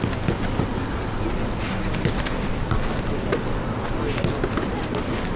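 Footballs being struck during training: a string of sharp thuds at irregular intervals, about nine in all.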